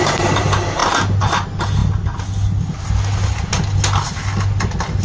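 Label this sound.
thermos flask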